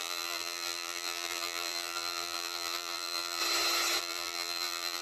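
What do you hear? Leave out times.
Battery drill running at a steady pitch as its bit bores into the plastic base of a die-cast toy car to widen the wheel groove.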